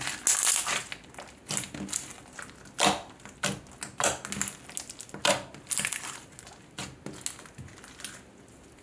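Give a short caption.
Clear slime packed with fishbowl beads being squished and pressed by hand: crackling, popping clicks in quick clusters.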